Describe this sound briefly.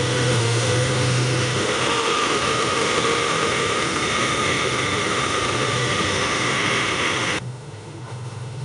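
Small electric blender motor grinding panko breadcrumbs into fine crumbs.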